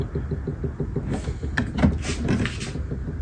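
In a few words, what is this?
ink bottle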